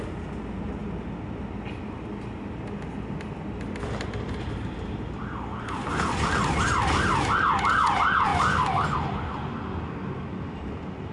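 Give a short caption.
Transit bus engine and road noise heard from inside the bus.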